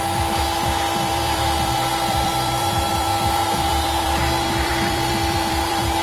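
Handheld electric heat gun running steadily, its fan motor giving a constant whine over the rush of hot air, used to soften epoxy glue.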